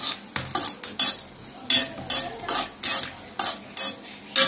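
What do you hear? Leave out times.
Metal spoon scraping and clinking against a steel kadai as the contents are stirred while browning over the fire: irregular sharp scrapes and taps, some louder than others.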